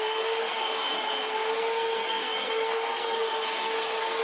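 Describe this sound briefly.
Handheld electric polisher with a buffing pad running against a marble wall panel, dry-buffing the stone to a shine after pad polishing: a steady whine with the hiss of the pad rubbing the stone.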